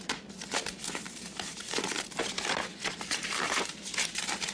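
Paper rustling and crinkling as a telegram is opened and unfolded by hand: an irregular run of short crackles.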